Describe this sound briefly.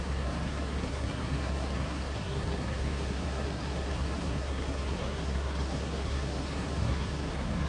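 Helicopter in flight heard from inside the cabin: a loud, steady low drone of the rotor and engine with faint constant whining tones and rushing air over it.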